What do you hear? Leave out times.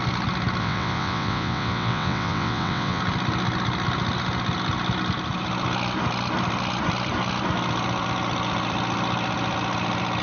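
1953 Steyr 280 tractor's four-cylinder diesel engine running steadily under load while pulling a plough.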